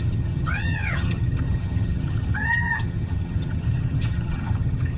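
Three-week-old kittens mewing: two short, high mews, each rising and falling in pitch, about a second in and again near three seconds.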